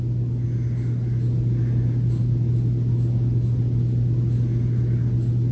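Steady low hum with faint background hiss: quiet room tone, no speech.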